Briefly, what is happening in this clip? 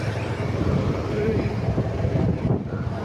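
A road vehicle's engine running steadily while driving, heard from on board, with road and wind noise.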